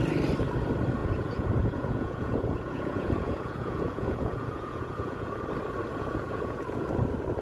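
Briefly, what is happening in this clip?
A motor vehicle runs along on the move, with a faint steady engine whine and a rough, uneven rumble of wind on the microphone.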